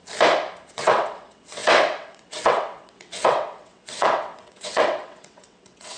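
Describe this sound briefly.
Chef's knife slicing a red onion into thin half-moons on a wooden cutting board.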